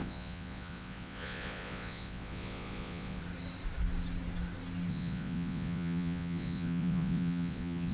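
Steady high-pitched insect chorus, with short chirps about every one and a half seconds. A faint low hum joins about halfway through.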